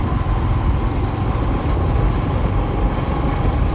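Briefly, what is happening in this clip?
A vehicle driving along a road: a steady engine and road-noise rumble with a faint steady whine.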